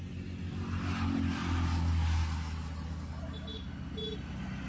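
A road vehicle passing close by: its engine hum and tyre noise swell to a peak about two seconds in and then fade. Two short high beeps sound near the end.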